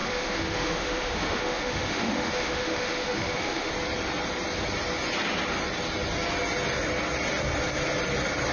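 CNC lathe running with a steady mechanical hum and whir that carries a held tone, with one brief louder burst about five seconds in.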